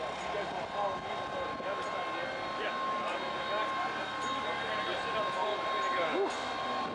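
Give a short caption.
The B-24 Liberator's Pratt & Whitney R-1830 radial engines running.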